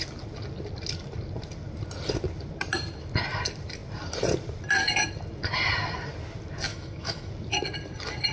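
A metal spoon clinking and scraping against a glass soup bowl and plate, in scattered light clicks with one sharp clink about four and a half seconds in, and short slurps of soup taken from the spoon in between.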